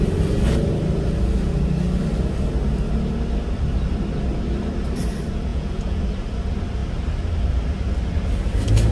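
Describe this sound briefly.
Acetylene torch flame burning steadily with a low rumble while it heats a filler rod on a radiator core, welding shut a very small leak.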